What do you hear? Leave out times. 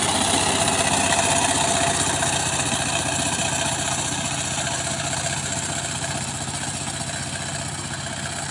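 Two-wheel power tiller's single-cylinder diesel engine running steadily under load while its rotary tines work dry soil. It fades as the machine moves away and grows louder again as it comes back.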